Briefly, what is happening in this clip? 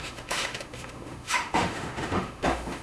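Hands handling a cardboard Panini Prizm trading-card retail box and its wrapped packs: flaps opened, packs pulled out and set down in a stack. Scattered clicks and a few sharp knocks, with stretches of soft rustling.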